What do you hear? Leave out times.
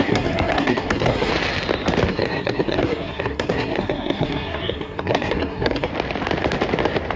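Many fireworks going off all around at once: a continuous barrage of bangs and crackling.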